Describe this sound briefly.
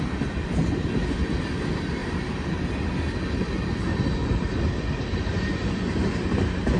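Freight train cars, mostly tank cars, rolling past close by: a steady rumble of steel wheels with clacking over the rail joints.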